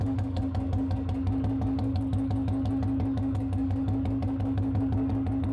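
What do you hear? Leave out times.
Royal Enfield Classic 350 BS4's single-cylinder engine idling with its steady, even thump, loud at the tip of an aftermarket round bend pipe and hollow long-bottle silencer. The exhaust has no filters or catalytic converter, which is what makes it this loud.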